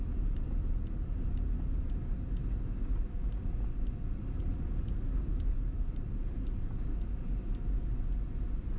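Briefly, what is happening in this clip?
Mitsubishi Pajero turbo-diesel SUV driving slowly along a dirt track: a steady low rumble of engine and tyres, with occasional faint ticks.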